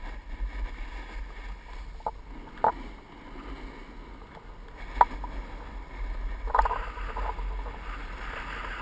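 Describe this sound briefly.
Snowboard sliding down packed, groomed snow: a continuous scraping hiss that swells and eases in long stretches over a steady low rumble.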